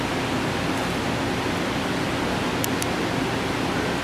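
Steady hiss of background noise with no clear source. About three seconds in, two short, high clicks or jingles come close together.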